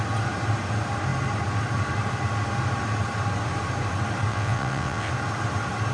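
Steady low roar and hum of glass-studio equipment: the gas-fired glass furnace and electric fans running without a break.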